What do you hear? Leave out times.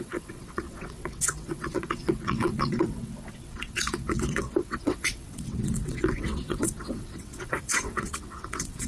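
Close-miked chewing of braised pork humba and rice: wet, irregular mouth sounds with many sharp clicks and smacks.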